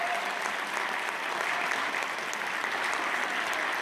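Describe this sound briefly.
Audience applauding. It breaks out abruptly and stays full and steady.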